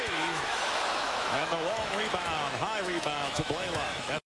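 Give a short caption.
Basketball game sound from the court: a ball bouncing on the hardwood amid arena noise and voices.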